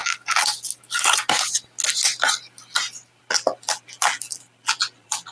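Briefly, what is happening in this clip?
Cardstock and the paper liners of foam adhesive dimensionals being handled and peeled.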